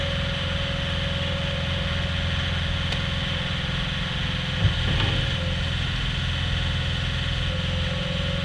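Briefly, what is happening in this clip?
Caterpillar 242D skid steer loader's diesel engine running steadily.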